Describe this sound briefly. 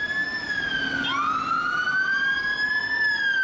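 Fire engine siren on a Mercedes-Benz Atego pump: a wail that rises quickly and falls slowly, repeated over and again.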